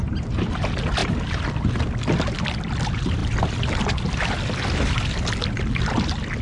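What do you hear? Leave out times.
Small waves lapping and slapping irregularly against the hull of a drifting fishing kayak, over a steady low rumble of wind on the microphone.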